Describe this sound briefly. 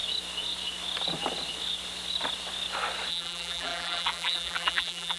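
Night chorus of crickets, a steady high pulsing trill.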